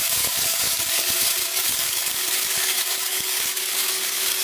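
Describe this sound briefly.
Vitamix 5200 blender motor grinding hard popcorn kernels in its dry container.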